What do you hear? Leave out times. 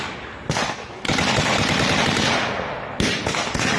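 Blank-fired gunfire in a battle reenactment.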